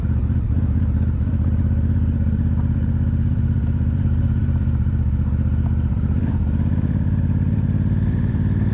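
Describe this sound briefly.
Honda Africa Twin's 998 cc parallel-twin engine running under way on a rough dirt track.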